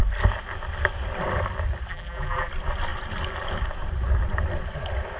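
Kayak paddle blades dipping into calm sea water, splashing and dripping in irregular strokes about once a second, over a steady low rumble.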